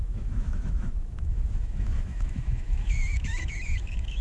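Wind buffeting the microphone in a steady low rumble, with a brief higher, wavering sound for about a second and a half near the end.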